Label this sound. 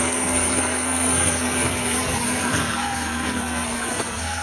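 car engine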